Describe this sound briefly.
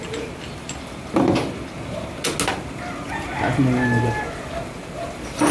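A ratchet wrench with a long socket extension being worked on an engine mount bolt.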